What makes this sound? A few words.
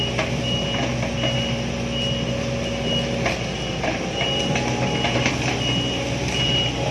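excavator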